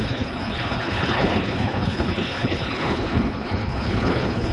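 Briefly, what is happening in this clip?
The four Pratt & Whitney F117 turbofan engines of a Boeing C-17 Globemaster III flying past: a steady jet rumble with a thin high whine.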